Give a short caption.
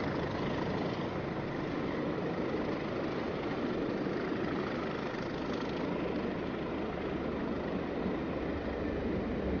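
Diesel locomotive engine working hard as a train climbs a gradient.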